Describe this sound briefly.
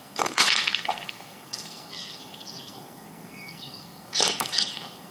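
Catapult shooting lead shot at cans.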